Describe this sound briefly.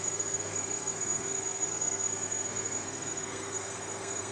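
CNC vertical mill's spindle running at speed with a high steady whine and a lower hum while it mills an aluminium plate.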